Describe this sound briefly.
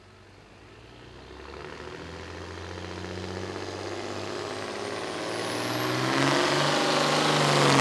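Diesel pickup truck's engine at full throttle pulling a weight-transfer sled.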